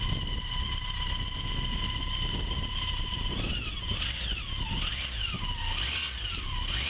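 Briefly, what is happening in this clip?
BMW K100 motorcycle's inline-four engine idling just after starting: a steady low rumble with a steady high whine on top.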